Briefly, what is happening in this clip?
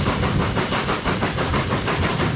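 Brighton Terrier 0-6-0 tank steam locomotive and its train running along the line, heard from the carriage behind: a steady mix of engine exhaust, hiss and wheels on rail.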